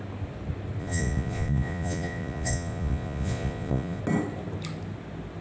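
Ceramic tableware clinking and knocking a few times during a meal. A clink just past a second in rings on with a thin tone until nearly three seconds in. The loudest knock comes a little past four seconds.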